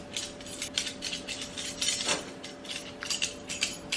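Irregular light clicks and clinks of a two-piece metal disentanglement puzzle as its interlocked pieces are twisted and knocked against each other by hand, with one firmer knock a little past halfway.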